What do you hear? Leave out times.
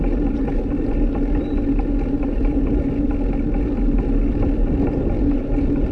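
Steady riding noise picked up by a bike-mounted action camera: wind and rolling rumble with a constant low hum, unbroken throughout.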